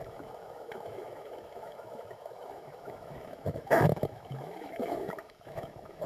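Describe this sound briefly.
Muffled gurgling and sloshing of pool water heard through a submerged camera, with sharp knocks now and then.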